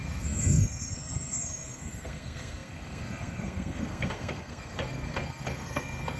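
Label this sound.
garbage truck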